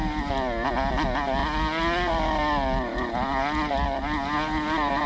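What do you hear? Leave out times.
A Chinese 125cc four-stroke dirt bike engine running hard, its revs rising and falling over and over as the throttle opens and closes.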